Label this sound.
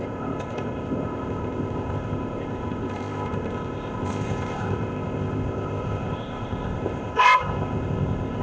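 car horn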